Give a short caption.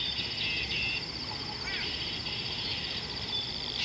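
Natural savanna riverside ambience: several birds calling and chattering repeatedly over a steady high-pitched insect drone.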